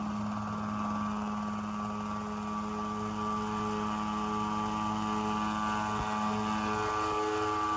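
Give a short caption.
Mosquito ultralight helicopter's engine and main rotor running steadily at flight power.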